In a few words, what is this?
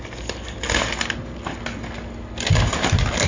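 wrapping paper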